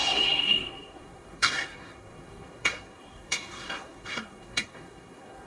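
A metal spatula stirring thick curry in an aluminium kadhai, scraping through the gravy and clinking against the sides of the pan several times at irregular intervals.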